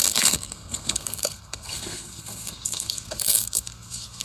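A knife blade chopping into the base of a fresh bamboo shoot amid dry bamboo leaf litter: a loud crunching cut right at the start, scattered lighter crackles and rustles, and another crunching stroke about three and a half seconds in.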